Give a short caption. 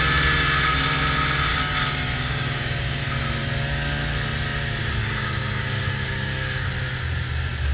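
Snowmobile engine running at a steady cruising speed.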